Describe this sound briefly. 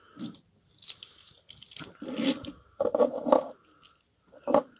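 Handling noise: a rapid run of short rustles, scrapes and light knocks as small die-cast toy cars are moved about by hand on a wooden table.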